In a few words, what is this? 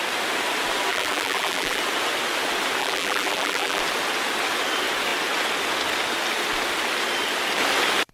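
television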